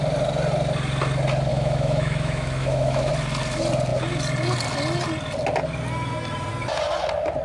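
Remote-control toy excavator working its arm: a steady motor hum under a higher whine that swells and fades again and again, easing off near the end.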